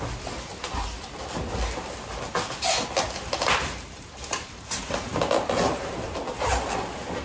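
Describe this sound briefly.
Bubble wrap crinkling and rustling, with cardboard rubbing and knocking, as a bubble-wrapped plastic toy kitchen base is lowered into a large cardboard box and pressed down.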